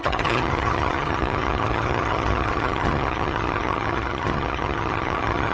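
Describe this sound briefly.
Tractor engine running steadily, with a fast, even chugging and a steady hum.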